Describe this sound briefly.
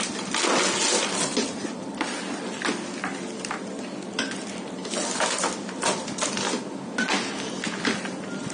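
Handfuls of sun-dried potting-soil mix scooped by hand from a plastic tub and dropped into a plastic planter: irregular crumbling and pattering of soil, with scattered short clicks and knocks.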